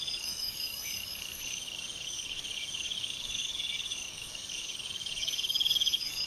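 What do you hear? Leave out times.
Crickets and other night insects chirping in high-pitched trills.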